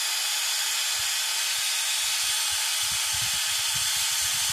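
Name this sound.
dental handpiece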